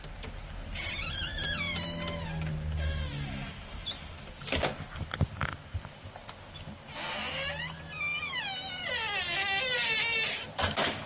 Door Hum and Whine
A door opens with a low hum, then closes with an additional accompanying whine.